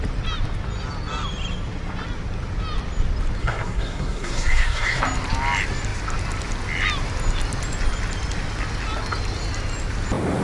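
Waterfowl calling now and then over a steady low wind-like ambience. Near the end a soft wash of water comes in.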